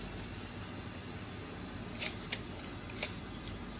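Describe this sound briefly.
Steady low room hum, with a few faint clicks.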